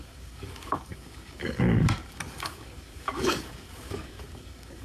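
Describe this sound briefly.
Handling noise from a coiled braided hose and a plastic hose adapter being turned over in the hands: scattered light plastic clicks and knocks.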